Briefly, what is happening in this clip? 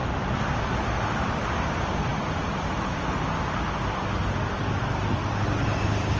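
Dense city road traffic: a steady rush of tyres and engines with a low engine drone that swells near a peak.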